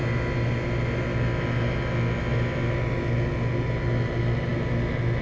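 2001 York 2.5-ton central air conditioner's outdoor condenser unit running with both its compressor and condenser fan on, a steady hum and whir. The compressor has come back on after a breaker reset, having stayed off after a brief power outage.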